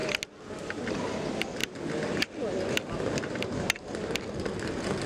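Busy market ambience: a continuous murmur of distant voices with scattered sharp clicks and clinks, about six of them, spread through it.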